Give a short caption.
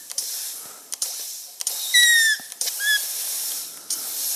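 Compressed-air blow gun blowing into the fluid port of a Girling brake master cylinder to force the piston out. Several hissing blasts.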